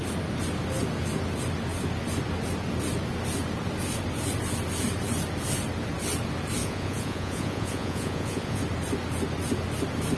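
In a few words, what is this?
dye applicator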